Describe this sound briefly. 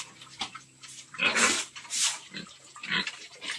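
Pigs feeding at a concrete trough: irregular wet slurping and smacking of feed.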